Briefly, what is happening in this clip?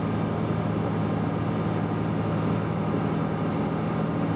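Pioneer 200 light aircraft's piston engine and propeller droning steadily in cruise flight, heard inside the cabin.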